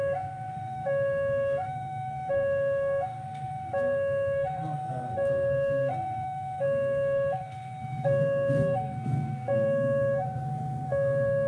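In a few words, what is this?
level crossing alarm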